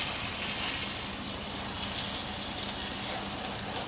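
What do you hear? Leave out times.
Car wash tunnel machinery running steadily: a constant motor hum under a rushing, hissing noise, with a few short knocks along the way.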